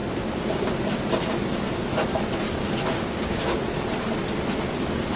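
Pen writing on paper: faint, uneven scratching of quick handwriting strokes.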